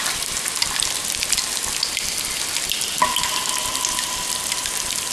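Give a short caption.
Cave ambience recording.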